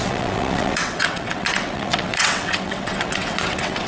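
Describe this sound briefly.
Plastic bubble wrap crinkling and crackling as it is handled and pulled off a molded plastic part, in quick irregular clicks, over a steady low hum.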